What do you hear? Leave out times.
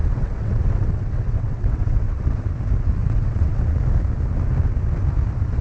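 Cessna 152's four-cylinder Lycoming O-235 engine and propeller running steadily in flight, a constant low drone with airflow noise over it.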